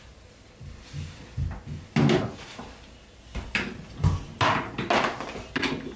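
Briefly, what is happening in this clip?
Handling noises.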